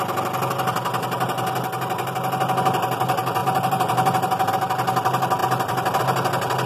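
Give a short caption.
Scroll saw running steadily, its #3 non-reverse-tooth blade sawing through a one-inch laminated walnut block. The sound is even throughout.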